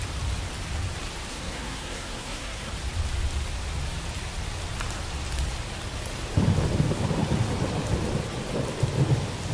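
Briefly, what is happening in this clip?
Steady rain with low rumbling thunder underneath.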